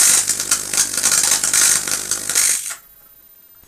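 Homemade vacuum tube Tesla coil firing: its streamer discharges give a loud, dense crackling hiss over a faint low hum, run at a higher ballast setting for more output. It cuts off suddenly about three seconds in.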